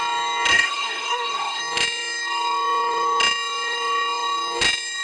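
A single church bell tolling: four clapper strokes about a second and a half apart, each ringing on with a sustained, many-toned hum into the next.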